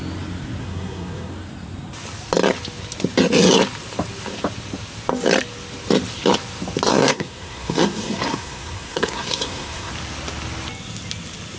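Oil sizzling in a wok as food deep-fries. Between about two and a half and eight and a half seconds in there is a run of loud, sudden spits and crackles.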